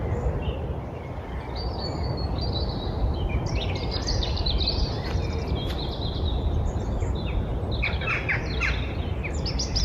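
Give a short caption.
Dawn chorus: many birds singing and calling at once, short chirps and trills overlapping throughout, over a steady low rumble.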